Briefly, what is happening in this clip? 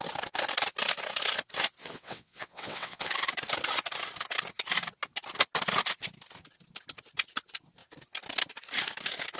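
Caked grass being scraped off the underside of a steel riding-mower deck with a hand scraper.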